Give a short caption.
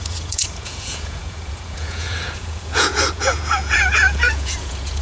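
A few sharp metallic clicks as the ring-pull of an aluminium drinks can is levered, and the tab snaps off without opening the can.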